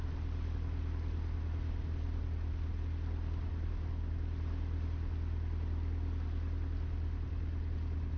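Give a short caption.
Boat taxi's engine running at a steady speed, heard on board as a loud, even low drone.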